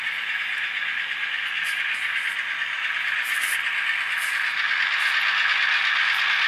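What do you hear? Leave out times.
Model freight train rolling along the track, the cars rattling with light clicks, under a steady whine from the Atlas RS-3 locomotive's ESU LokSound decoder that grows louder as the engine draws near. The uploader says the noise is the decoder's back-EMF motor control, not the motor itself.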